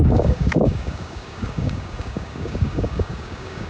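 Wind buffeting a phone's microphone, in heavy gusts during the first second, then lighter and uneven.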